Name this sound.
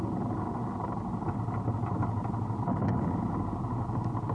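ATV engine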